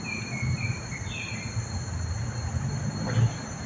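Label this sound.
cicadas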